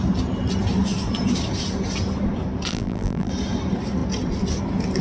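Steady low room hum, with faint light clicks and soft rustles from chapati being torn by hand and pressed into gravy on a plate.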